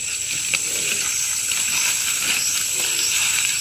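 Outdoor ambience with a steady high-pitched insect drone, plus faint rustling and a couple of soft snaps as leafy greens are cut and picked by hand.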